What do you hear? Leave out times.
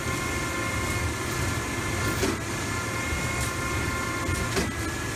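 Tractor and large square baler running steadily while baling hay, a continuous low machinery hum.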